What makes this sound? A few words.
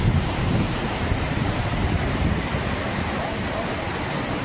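waterfall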